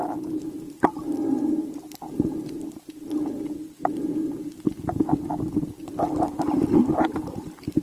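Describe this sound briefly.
Sound recorded underwater: muffled gurgling and sloshing of moving water over a steady low hum, with scattered sharp clicks and knocks as spearfishing gear and a speared fish are handled.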